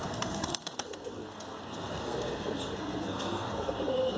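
Domestic pigeons cooing in a rooftop loft, with a brief flutter of wings about half a second in.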